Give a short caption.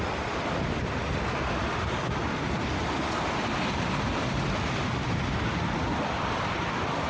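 Heavy ocean surf breaking and churning over black rocks, a steady rush of white water that swells slightly now and then.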